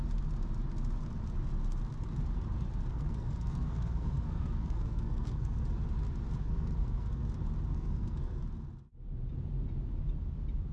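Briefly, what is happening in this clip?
Steady in-cabin driving noise of a Renault Clio with a 1.0 TCe three-cylinder petrol engine: low engine and road rumble with tyre hiss from a wet road.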